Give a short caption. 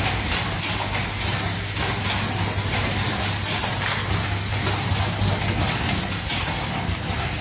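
Automated laser spot-welding line with pneumatic fixtures running: a steady hiss and low hum with many short, sharp clicks.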